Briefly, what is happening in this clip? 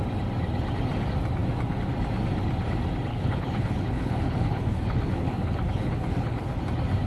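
Steady drone of a Volvo semi-truck cruising at highway speed, heard from inside the cab: low engine hum mixed with road and wind noise, unchanging throughout.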